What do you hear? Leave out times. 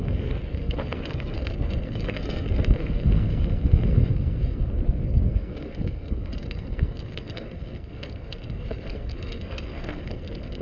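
Mountain bike riding down a dirt singletrack: a low rumble of knobby tyres on dry dirt that swells and eases with the terrain.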